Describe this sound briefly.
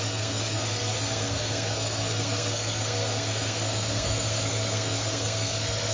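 CNC vertical milling machine running and cutting a metal plate held on a ceramic vacuum chuck: a steady low hum with a constant whine and an even hiss.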